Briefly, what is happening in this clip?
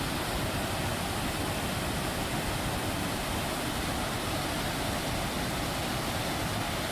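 Large waterfall pouring over a rock ledge into a pool: a steady, even rushing of falling water.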